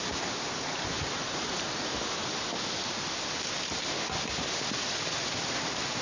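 Footsteps and rustling through trailside undergrowth on a forest path, over a faint steady outdoor hiss; the steps grow louder and more distinct about halfway through as the walker draws near.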